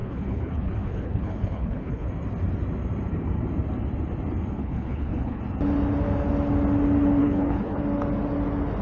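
Road and rail ambience at a level crossing, with a steady rumble of traffic, then an abrupt change about five and a half seconds in to a level-crossing warning sounding a loud, steady low tone with short breaks.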